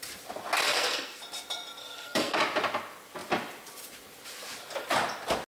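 Refrigerator door being opened and things handled inside it: a series of separate knocks and clunks with short rustling sweeps. The sound cuts off suddenly about five and a half seconds in.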